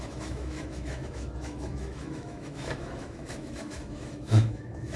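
Cloth rubbing over the glass of a wooden picture frame in quick short wiping strokes, with a single soft thump about four and a half seconds in.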